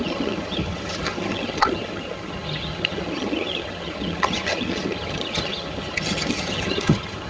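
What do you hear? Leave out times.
Scattered light clicks and knocks from fishing gear being handled on a boat.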